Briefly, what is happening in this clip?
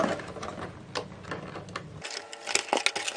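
Rustling, scraping and many small irregular clicks and knocks of a cardboard box and its packaging being handled as a pack of three PC case fans is slid out.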